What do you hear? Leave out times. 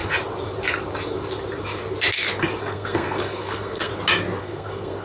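Close-up eating sounds: wet mouth smacks from chewing and squishes of fingers mixing rice and chicken curry, in short irregular clicks.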